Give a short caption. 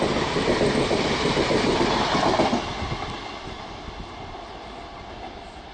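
WAP-4 electric locomotive sounding its horn in three blasts, the last and longest dropping in pitch as the engine passes at speed.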